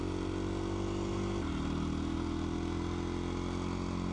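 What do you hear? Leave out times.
KTM 350 EXC-F single-cylinder four-stroke dirt bike engine running under way.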